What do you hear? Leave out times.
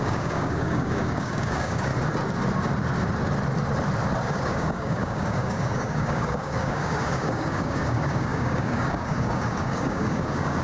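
Freight train of open-top wagons rolling past steadily: a continuous rumble and clatter of steel wheels on the rails.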